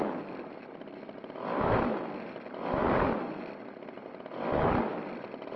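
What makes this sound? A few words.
model airplane engine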